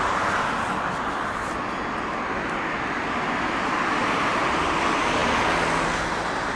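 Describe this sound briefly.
Road traffic: a steady run of cars and other vehicles passing one after another, the tyre and engine noise swelling and fading as each goes by.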